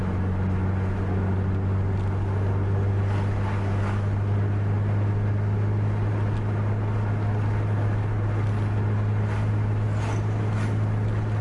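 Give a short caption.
A car's engine droning steadily at highway speed, heard from inside the cabin along with tyre and road noise.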